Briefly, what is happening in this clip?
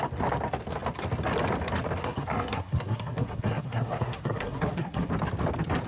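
A horse's hooves clip-clopping at a walk together with the creaking rattle and rumble of a wooden-wheeled cart being drawn along.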